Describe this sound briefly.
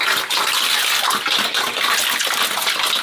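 Running water splashing steadily.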